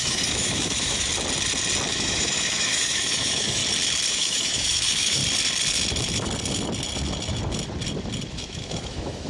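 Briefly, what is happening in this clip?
Zip-line trolley pulleys running fast along the steel cable: a steady high whir over loud wind rushing past the microphone.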